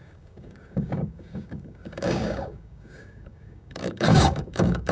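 Scrapes and knocks of a screw on a corded drill's bit being worked into a bolt hole in a plastic-lined pickup bed, with a cluster of louder sharp clicks and knocks in the last second or so.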